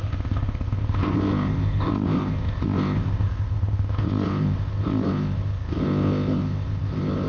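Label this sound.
dirt bike engine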